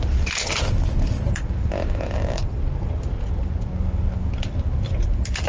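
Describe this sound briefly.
Handling noise: a few scattered light clicks and short rustles.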